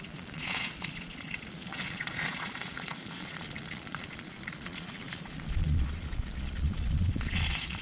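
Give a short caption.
Wood-burning stove fire crackling, with a few sharper pops.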